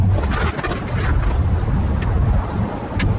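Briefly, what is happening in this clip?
Birds cooing in the background, with scattered light clicks and knocks as a racing bucket seat is tipped over and handled.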